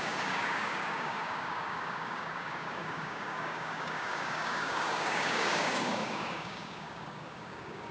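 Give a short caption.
SUV driving past at speed.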